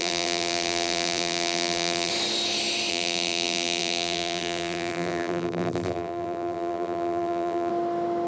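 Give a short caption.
Hammer B3 Winner combination machine's saw motor and blade starting up with a sharply rising whine and running loud at full speed.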